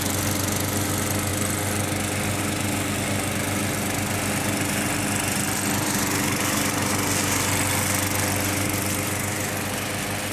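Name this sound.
lawn mower engine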